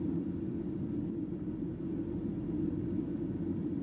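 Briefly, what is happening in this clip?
Steady cabin noise inside a Boeing 737-800 in flight, from a window seat over the wing: the mostly low-pitched, even rumble of its CFM56-7B turbofan engines and the air rushing past the fuselage.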